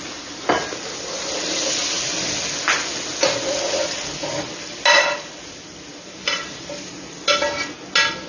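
Fried chicken pieces being scraped out of a hot frying pan into a bowl: a run of sharp clinks with a ringing tone, about eight in all, the loudest about four and a half seconds in, over a faint sizzle.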